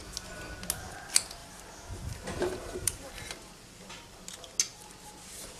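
A handful of sharp clicks and light taps from hands handling the wiring and plastic connectors of a stripped Yamaha Mio Smile scooter.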